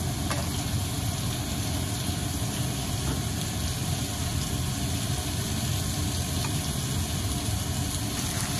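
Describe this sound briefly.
Daikon slices frying in butter in a pan, a steady sizzle.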